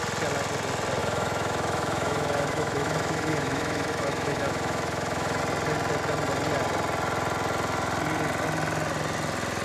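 Om Agro World ATT 911 power weeder's engine running steadily under load as the machine earths up soil between crop rows.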